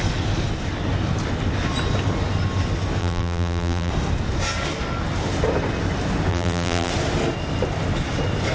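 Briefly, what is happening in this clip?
Heavy diesel demolition excavators running: a steady low engine rumble with a few sharp clanks of concrete and steel breaking up.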